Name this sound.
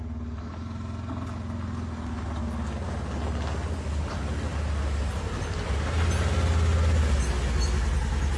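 UTV engine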